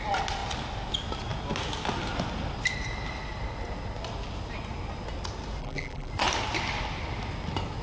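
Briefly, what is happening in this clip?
Badminton rackets striking a shuttlecock during rallies.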